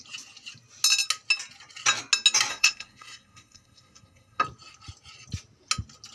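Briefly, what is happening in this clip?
Kitchen knife clicking and scraping against a cut-glass plate while soft boiled goat brain is chopped into small pieces: irregular taps.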